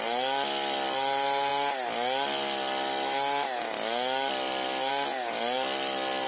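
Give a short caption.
STIHL 070 large two-stroke chainsaw ripping a big log lengthwise into a board at full throttle.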